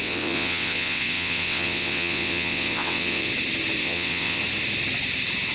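Outboard motors of small river boats idling in a steady drone under a constant high hiss, with one sharp click about two and a half seconds in.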